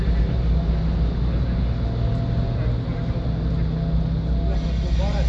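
Street noise dominated by a steady low engine rumble that holds level throughout, with a faint voice or two near the end.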